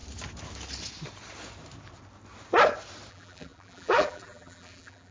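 A dog barks twice, two short barks about a second and a half apart.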